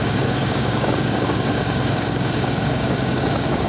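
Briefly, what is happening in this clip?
Vehicle engine running as it drives slowly.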